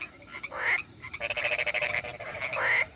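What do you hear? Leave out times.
A chorus of frogs croaking.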